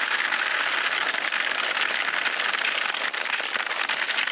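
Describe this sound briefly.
Acorns clicking and rattling in the spiked roller and wire basket of a push nut-gatherer rolled over a lawn, a dense patter of many small clicks.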